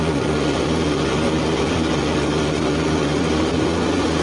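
ATV (quad bike) engine running at a steady, unchanging pitch as the quad is ridden.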